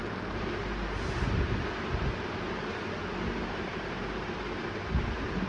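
Steady rushing noise of a large pot of tomato and onion masala frying on the stove, with a few soft low thumps around one and a half seconds in and again near the end.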